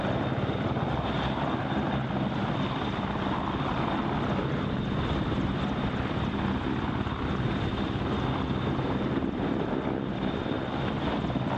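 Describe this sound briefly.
Royal Navy AgustaWestland AW101 Merlin helicopter flying low and close, its three Rolls-Royce Turbomeca RTM322 turboshaft engines and main rotor making a loud, steady roar with a constant high whine.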